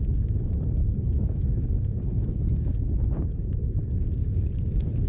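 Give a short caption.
Steady low rumble of wind buffeting the microphone of a camera on a moving bicycle, with a faint crackle of tyres rolling over a gravel towpath.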